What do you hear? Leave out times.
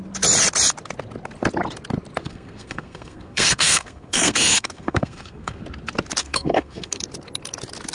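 Cordless DeWalt drill boring into a wooden board in about twenty short trigger bursts, each with a high motor whine and the bit chewing through wood. The bursts come in clusters as the hole is widened step by step with a larger bit.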